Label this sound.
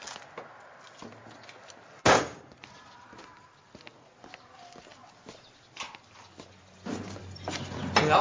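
car door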